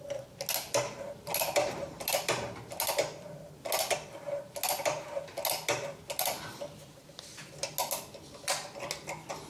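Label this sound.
ratchet handle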